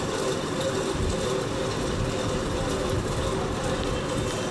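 A steady mechanical hum with a low rumble beneath it, even in level throughout.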